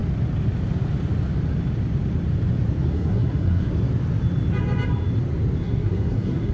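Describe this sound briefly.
Dense street traffic running steadily.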